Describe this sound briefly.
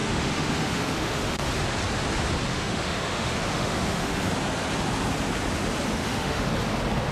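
Waterfall rushing and splashing right at the camera, a steady, even noise with no break, muffled because water has got into the GoPro's microphone.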